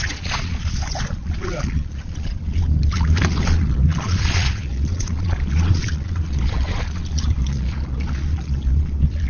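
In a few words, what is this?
wind noise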